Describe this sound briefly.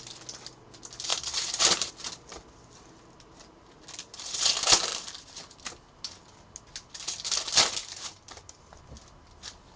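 Bowman baseball card packs being torn open one after another.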